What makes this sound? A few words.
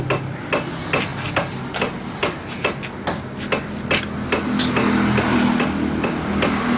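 clicks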